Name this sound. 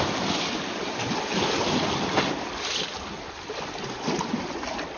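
water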